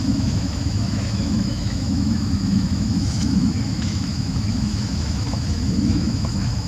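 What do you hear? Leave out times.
Steady, high-pitched buzzing of an insect chorus over a low rumble.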